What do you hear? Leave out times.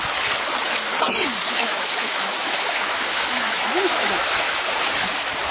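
Shallow river water running steadily.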